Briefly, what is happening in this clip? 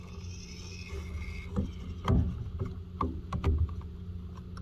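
Pop-top zone valve actuator being pressed and twisted by hand onto its brass valve body: scattered clicks and knocks of plastic on metal.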